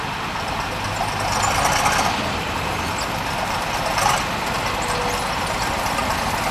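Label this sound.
train whistle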